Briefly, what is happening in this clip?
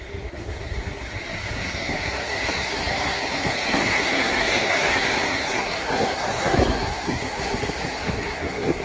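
Small ocean waves breaking and washing up on a sandy beach.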